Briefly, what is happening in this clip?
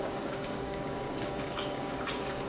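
Close-up eating sounds of a mouthful of farfalloni mac and cheese being chewed: soft, irregular little wet clicks and smacks from the mouth.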